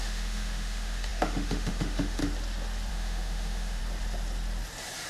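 Minced meat and mushrooms frying in a pan, with cooking cream just poured in. A short run of clatters comes around one and a half seconds in. A steady low hum runs underneath and stops about four and a half seconds in.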